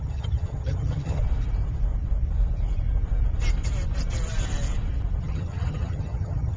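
Steady low rumble of road and engine noise inside a moving truck's cabin, with a brief brighter hiss about three and a half seconds in.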